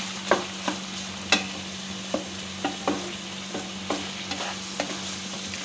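Spatula stirring taro stolons and chopped prawns frying in hot mustard oil in a wok: a steady sizzle, with the spatula knocking and scraping against the pan about once or twice a second.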